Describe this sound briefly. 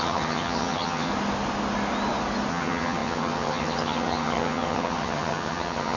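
Open-country ambience: faint, short bird chirps and calls scattered throughout, over a steady low hum.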